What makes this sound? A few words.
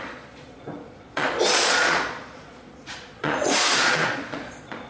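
breathing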